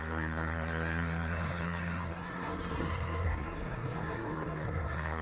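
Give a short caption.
Sport motorcycle's engine and exhaust heard right beside the muffler, running hard at steady revs.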